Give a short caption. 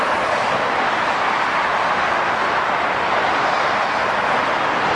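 Steady motorway traffic: lorries and cars passing at speed in a continuous rush of road noise.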